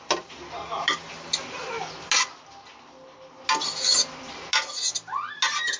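Aluminium pot and utensils clinking and knocking against a frying pan as cooked spaghetti is tipped out of the pot into the sauce. There is a sharp clink about once a second, the loudest about two and a half seconds in.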